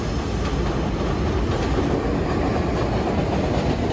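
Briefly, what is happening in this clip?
New York City subway train running on the elevated West End line at 18th Avenue station.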